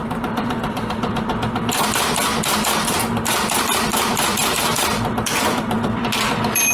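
Typewriter keys clacking in a rapid run of strikes as a title is typed out, ending near the end with a single ring of the carriage-return bell. A low steady hum lies under it throughout.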